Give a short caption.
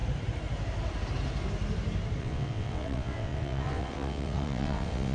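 Street-market ambience: a steady low rumble of motorbike and scooter traffic with people's voices in the background.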